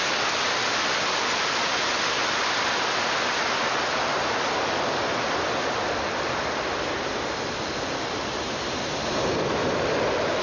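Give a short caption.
Homemade turbocharger-based jet engine running under test, a loud steady rushing noise.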